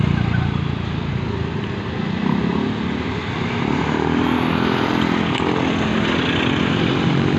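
Street traffic with motorcycles passing close by, their engines running. The loudest pass is right at the start, and another engine swells about three and a half seconds in.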